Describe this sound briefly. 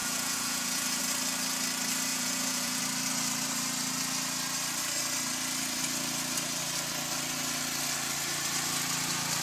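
The small petrol engine of a KisanKraft KK-IC-200P inter cultivator runs steadily under load while its rotary tines till soil.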